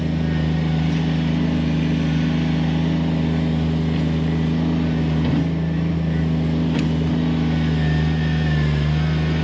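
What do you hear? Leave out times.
Kubota BX23S subcompact tractor's three-cylinder diesel engine running steadily as the machine manoeuvres and works its loader, its pitch shifting a few times as the load changes.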